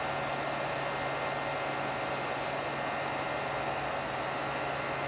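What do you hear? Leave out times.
Handheld electric heat tool blowing steadily, a constant rush of air with a steady hum, as it warms a layer of colored pencil on canvas so it can be blended in.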